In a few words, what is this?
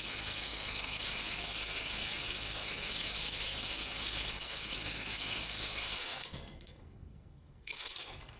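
impact wrench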